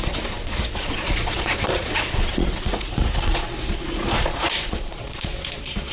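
Thin plastic plant pot being tipped, flexed and wiggled to loosen a root ball, with soil rustling and pattering into a plastic tub and a couple of sharp plastic clicks, about two seconds in and again near five seconds.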